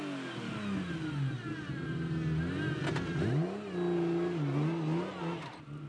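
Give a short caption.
BMW 3 Series rally cars at full throttle on a gravel stage. The engine note climbs through the revs and drops sharply several times at gear changes and lifts, over a clatter of loose gravel.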